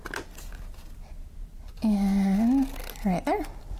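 A woman humming: one held note for under a second that rises at its end, followed by a couple of short vocal sounds. Before it, a quiet snip of scissors cutting cardstock.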